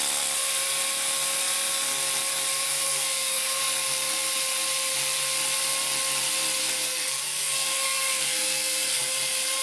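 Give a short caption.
Two cordless combi drills, a Bosch GSB 18V-150 C and a Makita 40V, hammer-drilling into concrete one after the other.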